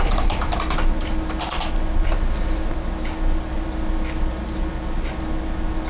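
Typing on a computer keyboard: a quick run of keystrokes over the first two seconds, then scattered clicks, over a faint steady hum.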